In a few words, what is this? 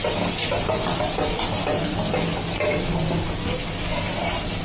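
ladle stirring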